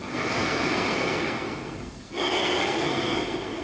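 A woman's slow, deep breathing picked up close by a clip-on microphone: two long breaths of about two seconds each, with a short pause between them.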